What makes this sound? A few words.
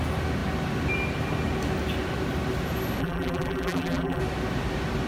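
ambient noise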